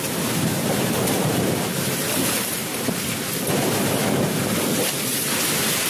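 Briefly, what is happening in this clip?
Wind buffeting the microphone over the wash of sea waves: a loud, steady rushing that swells and eases, with no distinct knocks or tones.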